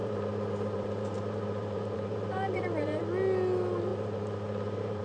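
A steady low hum made of several even tones, with a short voice sound sliding down and back up in pitch about three seconds in.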